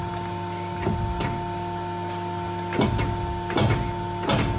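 Uniflex hydraulic crimping machine running with a steady hum while it crimps the aluminium outer can onto an air spring's rubber bellows. Sharp metallic clicks and knocks come near the start and about a second in, then three in a row about three-quarters of a second apart near the end.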